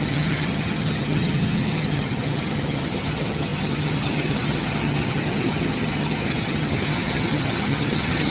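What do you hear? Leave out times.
Cars driving along wet, flooded streets: a steady hiss of tyres through standing water, with engines passing.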